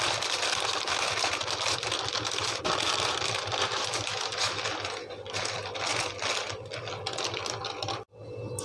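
Wooden rolling pin rolled back and forth over sheets of butter paper on a wooden board: a rapid, dense crackling and clicking of the paper. It thins out in the last few seconds and cuts out briefly near the end.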